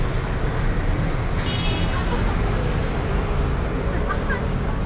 Walking on the road, Follow the footsteps, Traffic Sound, Various shops voices